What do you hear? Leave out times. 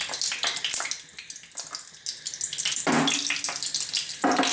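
Ghee sizzling and crackling as it melts in a hot nonstick frying pan.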